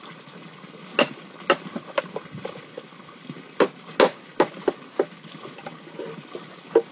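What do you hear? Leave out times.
Machete blade driven into a bamboo pole by blows from a wooden club: sharp knocks at irregular intervals, often two or three in quick succession.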